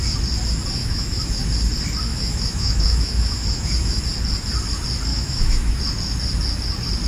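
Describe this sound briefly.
Night insect chorus of crickets trilling steadily in a fast, even pulse, with fainter higher trills above it, over a low background rumble.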